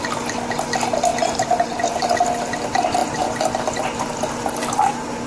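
White wine being poured from a bottle into a stemmed wine glass, splashing and bubbling as the glass fills; the pour stops about five seconds in.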